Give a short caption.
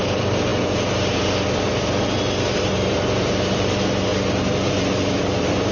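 Motorboat engine running steadily at speed, with rushing water and wind on the microphone. A faint high whine wavers in pitch above it.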